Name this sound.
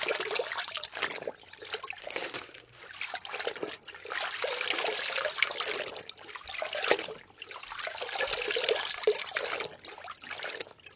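water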